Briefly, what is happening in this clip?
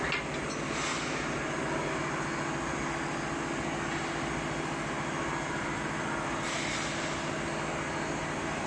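Electric facing (milling) cutter and hydraulic unit of a hydraulic butt fusion machine running with a steady motor hum while the pipe ends are trimmed.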